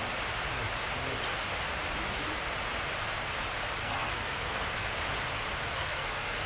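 A steady, even hiss that does not change, like rain or constant background noise.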